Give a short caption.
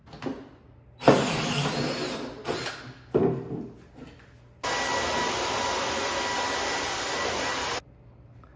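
Cordless DeWalt drill driving a Klein Tools hole saw through the top of an ABS plastic electrical box.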